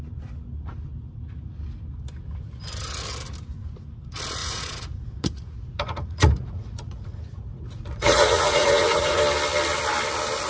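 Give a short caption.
Hand ratchet and 17 mm socket loosening the ball joint nut on a Kawasaki Mule's front steering knuckle. A few short ratcheting strokes and clicks.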